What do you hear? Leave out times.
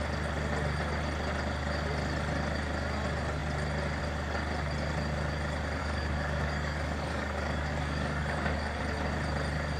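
Borewell drilling rig running steadily.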